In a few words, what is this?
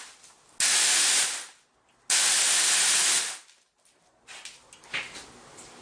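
intercooler sprayer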